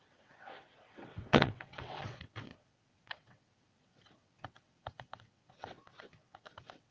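Person moving about in a small room: a dull thump about one and a half seconds in with a second of rustling after it, then scattered light clicks and taps.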